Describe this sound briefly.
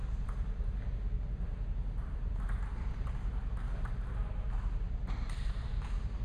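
Table tennis ball clicking sharply off paddles and the table in a rally, the hits coming irregularly, over a steady low hum.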